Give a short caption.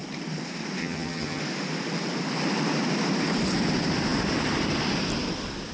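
Heavy surf breaking and washing up a sandy beach, with wind buffeting the microphone on and off.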